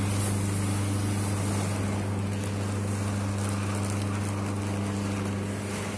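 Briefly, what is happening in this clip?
Rice roasting machine running: a steady electric-motor hum under a rushing hiss.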